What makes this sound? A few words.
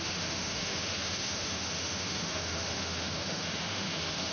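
frying food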